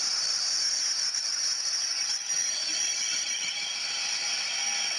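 A loud, steady hiss with its strongest part high up, unbroken and without rhythm.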